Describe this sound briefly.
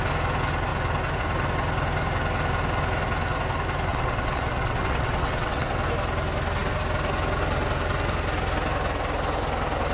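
Tractor engine running steadily, heard up close from the machine's seat.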